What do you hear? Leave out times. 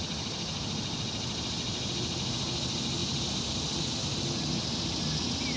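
Outdoor riverside ambience: an insect chorus makes a high, buzzing hiss that swells and fades in long waves.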